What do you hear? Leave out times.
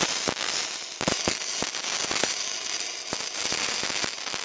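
Gasless flux-core MIG welding with E71T-GS wire on a Tenya NB-200 mini welder, joining 6 mm thick plates.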